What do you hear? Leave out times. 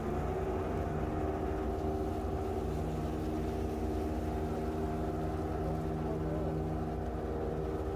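Fishing boat's engine running at a low rumble.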